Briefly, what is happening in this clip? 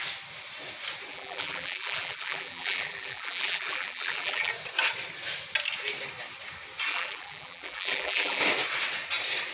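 Socket ratchet with a long extension clicking in short bursts as it turns a bolt, with clinks of metal tools in a car's engine bay.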